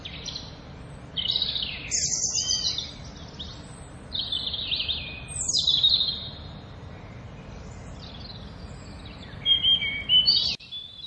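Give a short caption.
Birds singing: a string of bright whistled and chirping phrases, several birds overlapping, over a steady background hiss.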